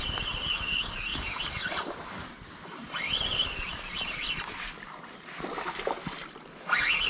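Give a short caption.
Spinning reel being cranked in a stepped jig retrieve.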